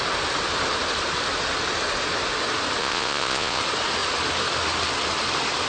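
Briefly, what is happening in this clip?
Steady rush of water pouring over a spillway.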